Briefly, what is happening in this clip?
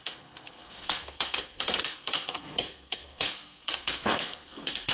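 Small firework spraying sparks.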